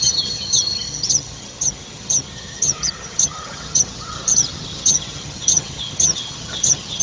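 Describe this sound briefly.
Yellow warblers at the nest.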